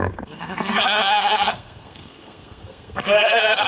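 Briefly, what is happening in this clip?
Sheep bleating.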